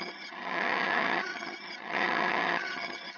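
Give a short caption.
Slitting saw on a milling machine cutting the tooth spaces in a silver-steel gear-cutter blank, one slot after another.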